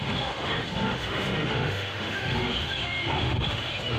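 Farmyard animal sounds from a netted run of native chickens: a rapid series of short high chirps over lower, denser animal calls.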